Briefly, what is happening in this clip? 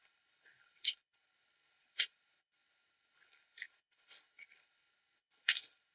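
Small scissors snipping green craft paper: a few faint, short snips spaced out.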